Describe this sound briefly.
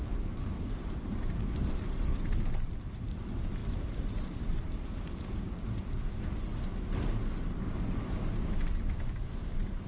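Wind buffeting the microphone of a camera on a moving bicycle: a steady low rumbling rush.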